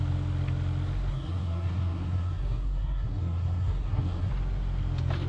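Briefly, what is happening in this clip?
Kubota mini excavator's diesel engine running steadily as it digs and shifts soil. Occasional short clunks and knocks of the bucket working the dirt and stones come over the engine.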